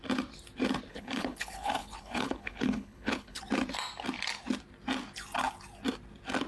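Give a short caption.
Ice cubes dusted with matcha powder being bitten and chewed close to the microphone.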